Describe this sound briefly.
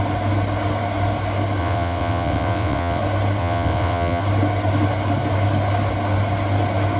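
Siemens Siwamat Perfecta SL washing machine running steadily on a delicates cycle, a low hum with a steady higher tone over it.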